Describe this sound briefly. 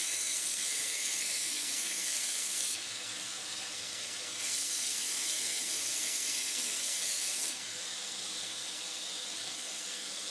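Vertical belt sander running with an epoxy-soaked corn cob handle pressed against the abrasive belt.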